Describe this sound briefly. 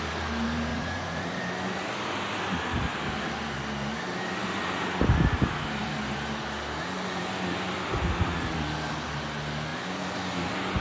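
Shark upright vacuum cleaner running over a rug.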